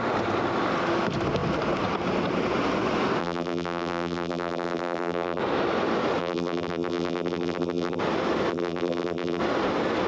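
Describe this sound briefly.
Rear-loading garbage truck running with its engine held up in speed to drive the hydraulic packer.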